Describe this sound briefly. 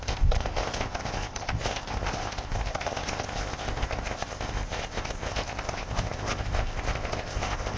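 A team of Clydesdale horses walking past on pavement. Their hooves clip-clop in a dense, overlapping clatter of rapid hoofbeats.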